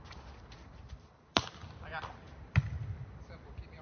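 A volleyball struck twice by hand. A sharp slap about one and a half seconds in is the serve, and a second, heavier hit comes about a second later.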